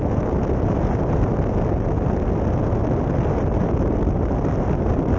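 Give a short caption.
Wind rushing over the camera microphone on the deck of a moving ferry, a steady, dense roar with no distinct tones.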